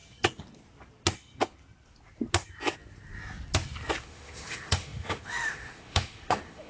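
A ball volleyed by hand against a wall: sharp smacks, mostly in pairs about a third of a second apart, as the hands strike the ball and it hits the wall, repeating roughly once a second.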